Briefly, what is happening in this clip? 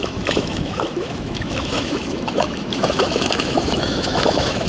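Steady wind and water noise with scattered small splashes and clicks.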